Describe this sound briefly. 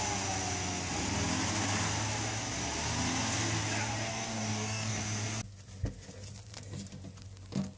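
Volvo Penta AQ211A inboard engine running, its revs rising and falling several times.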